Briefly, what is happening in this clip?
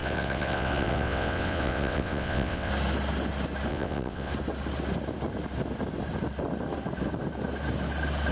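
Gehl 5635 SXT skid steer loader's diesel engine running steadily while the machine drives and turns, with a steady high whine over the engine note.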